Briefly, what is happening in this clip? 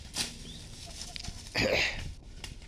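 Weeds and dry stalks being cleared from a garden plot: irregular snaps and crackles of vegetation.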